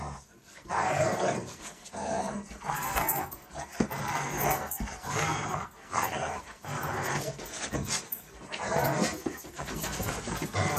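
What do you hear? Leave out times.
Two dogs play-fighting, growling in repeated short, rough bursts with brief pauses between.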